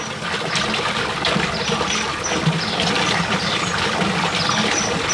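Water trickling steadily, fading in at the start, with short high chirps and small clicks scattered through it.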